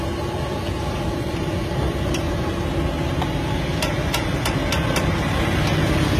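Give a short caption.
Steady street traffic noise, with scattered sharp clicks and rattles of crisp fried potato chips being tipped into a steel bowl.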